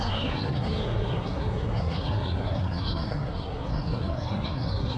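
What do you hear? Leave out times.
Dense chorus of insects chirring in the vegetation, a continuous pulsing buzz.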